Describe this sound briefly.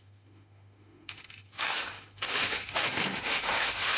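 Hands pressing and rubbing pieces of raw chicken into seasoned breadcrumbs on a ceramic plate.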